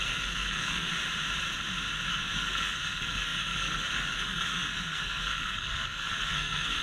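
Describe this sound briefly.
Steady wind blast over a helmet-mounted action camera's microphone while riding a motorcycle at road speed.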